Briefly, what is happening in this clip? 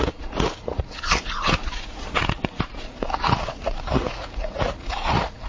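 Blocks of frozen ice being bitten and chewed close to a lapel microphone: continuous crisp crunching, with many sharp snaps and crackles as pieces break off.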